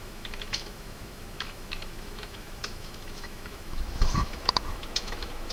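Computer keyboard keys clicking in short irregular runs as a command is typed. There is one louder thump about four seconds in.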